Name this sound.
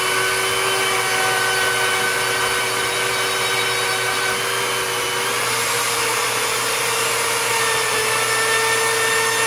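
router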